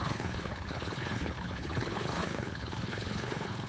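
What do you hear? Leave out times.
Motorcycle engine running close by, loud and steady, with a fast even beat.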